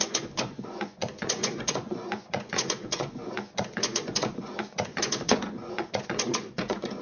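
Drummond Mk2 hand shaper worked by its hand lever, the ram stroking back and forth as the tool cuts a rough steel block: a run of sharp metallic clicks and clatter from the cutting tool and the shaper's feed mechanism on each stroke.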